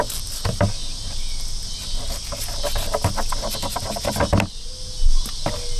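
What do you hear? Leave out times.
Knife clicks, taps and scrapes while cutting meat off a catfish carcass, irregular.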